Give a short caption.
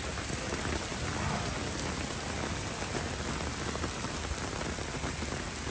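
Heavy rain pouring onto paving stones and a wet road, a dense steady hiss.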